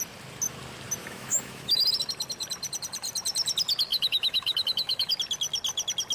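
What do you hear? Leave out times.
White-rumped shama (murai batu) singing.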